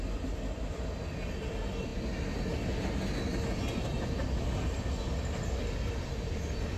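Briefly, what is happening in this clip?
Train passing close by.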